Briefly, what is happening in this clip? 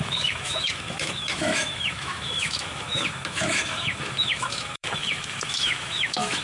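Chickens calling in a steady run of short, high peeps that fall in pitch, with a few sharp clicks of a metal spoon against a wooden mortar and steel bowl.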